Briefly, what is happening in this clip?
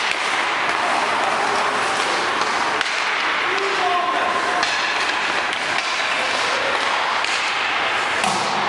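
Ice hockey practice in an indoor arena: skates scraping the ice in a steady hiss, with sharp clacks and knocks of pucks on sticks and boards scattered throughout, and distant players' voices.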